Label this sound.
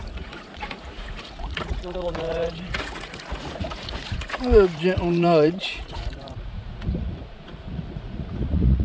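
outboard motor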